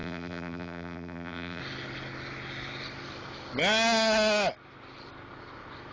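A man's voice imitating a bleat, one drawn-out 'meh' about three and a half seconds in that rises in pitch at the start and drops at the end, calling cows. A steady low hum runs underneath.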